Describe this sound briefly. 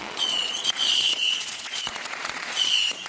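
Consumer fireworks going off without a break: dense crackling and sharp pops that begin abruptly, with a high shrill whistle recurring many times throughout.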